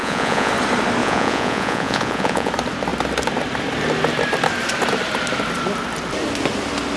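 Street ambience: a steady hum of traffic, fading in at the start, with scattered sharp clicks and a faint falling whine about midway.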